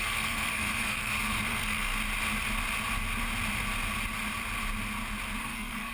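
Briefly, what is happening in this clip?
BMW Z4 Coupé driving on an open road, heard through a camera mounted on the car's outside: a steady rush of wind and road noise with the engine underneath.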